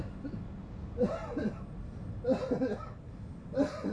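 Steady low rumble of an Indian Railways express coach running at speed on the rails, heard at an open door. Over it, a man makes three short vocal sounds like chuckles or coughs, about a second apart.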